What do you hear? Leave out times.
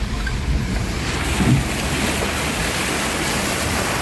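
Traffic on rain-flooded streets with wind buffeting the microphone.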